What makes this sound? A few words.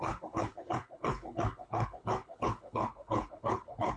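scissors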